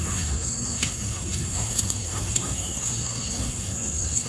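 Insects droning steadily at a high pitch, with a few faint clicks.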